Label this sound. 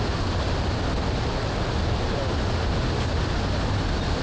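ambient noise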